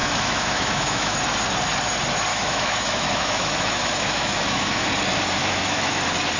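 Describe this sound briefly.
Zetor tractor's diesel engine running steadily while it drives a rear-mounted drum mower cutting grass, the engine note mixed with a steady hiss from the spinning mower.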